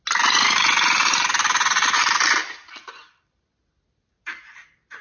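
Rubber balloon neck buzzing loudly in a rapid raspy flutter for about two seconds as its contents are squeezed out, then trailing off. Near the end come two short rubbery rustles as the emptied balloon is handled.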